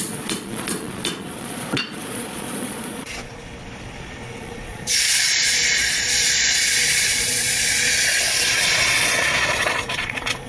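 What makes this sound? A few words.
hammer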